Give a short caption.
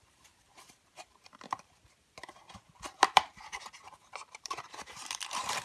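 Small cardboard box being handled and opened by hand: rustling and scraping of card and paper in uneven bursts.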